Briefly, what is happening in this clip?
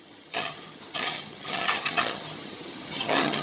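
Ceramic plates clattering and clinking as they are stacked into a dish rack at a commercial stainless-steel dishwashing station, over a steady hiss.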